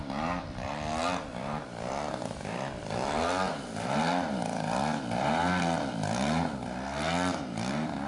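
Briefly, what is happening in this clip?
Engine and propeller of a 30% scale Extra aerobatic model plane, its pitch sweeping up and down again and again as it throttles and swoops past through aerobatic manoeuvres.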